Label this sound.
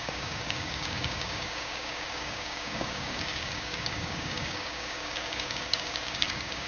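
background hiss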